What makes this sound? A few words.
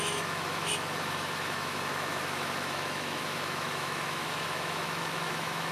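tractor engine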